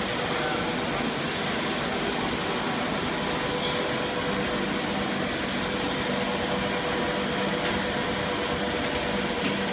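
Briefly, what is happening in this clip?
Blown-film extrusion machine running: a steady mechanical drone of motors and blower, with a constant high whine over it.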